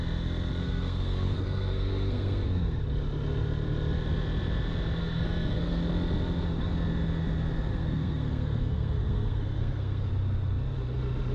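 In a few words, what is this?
motorcycle engine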